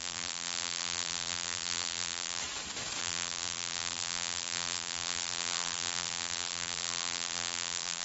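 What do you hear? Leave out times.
Ground fountain firework spraying sparks with a steady hissing crackle.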